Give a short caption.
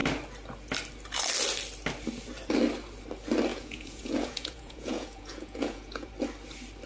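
Crunchy bites into a puffed rice cake spread with mashed avocado.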